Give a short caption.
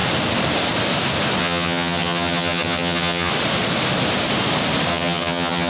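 Water rushing out of a concrete dam's open bottom sluice gates and churning as whitewater in the channel below: a loud, steady rush.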